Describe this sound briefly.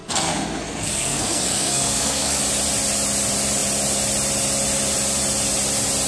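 Hammer-mill crusher grinding feed grain to powder.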